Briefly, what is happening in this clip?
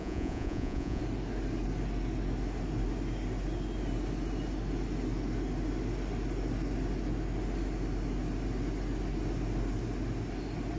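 Steady low rumble of vehicle engines in slow traffic behind snow-clearing motor graders, even throughout with no sharp knocks or horns.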